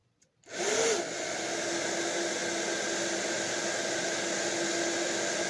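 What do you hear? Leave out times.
Hair dryer blowing.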